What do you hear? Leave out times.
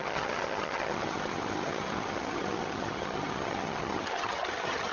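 Mountain stream of clear water running over rocks.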